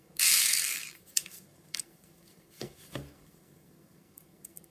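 Small parts and tools being handled on a workbench: a brief rustle about half a second in, then a few small clicks and two light knocks around the three-second mark.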